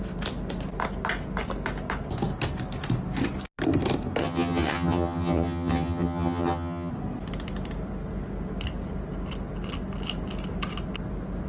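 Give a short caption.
Close-up handling sounds of skincare packaging and tools: foil sheet-mask sachets rustling and crinkling as they are flipped through, and small plastic items clicking and clattering in a tray.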